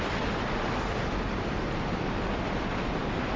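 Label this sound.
sea water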